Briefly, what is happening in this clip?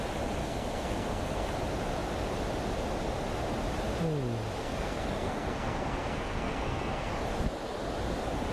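Steady, loud rush of Bahuti Falls, a very tall waterfall in full muddy flow, plunging into its gorge.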